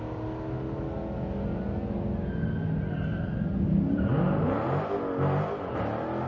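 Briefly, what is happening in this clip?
Ram 1500 pickup's engine rumbling steadily on a drag strip start line.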